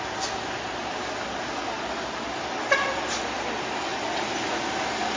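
Road traffic on a steep winding hill road: a loaded dump truck and following vehicles running past, with two short air hisses, typical of truck air brakes, about half a second and three and a half seconds in, and a sharp click just before the second.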